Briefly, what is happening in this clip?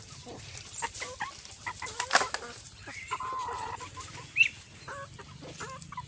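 Chickens clucking.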